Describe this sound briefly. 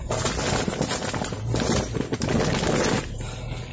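Rustling and scuffing of nylon tent fabric and clothing as a man shifts about and settles down sitting in a tent doorway, in uneven bursts with a few sharper knocks. A bird calls softly in the background.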